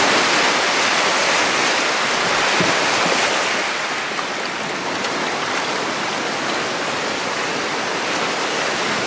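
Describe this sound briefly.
River rapids rushing around a boat running through whitewater.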